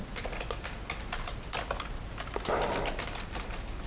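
Computer keyboard typing: a run of light, irregular key clicks.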